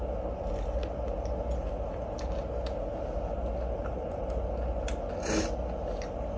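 A person eating a chicken wing: faint chewing with small wet mouth clicks over a steady background hum.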